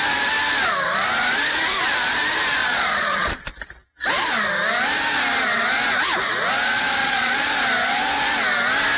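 GEPRC Cinelog 35 FPV drone's brushless motors and propellers whining, the pitch rising and falling with every throttle change. The whine cuts out abruptly about three seconds in and picks straight back up half a second later.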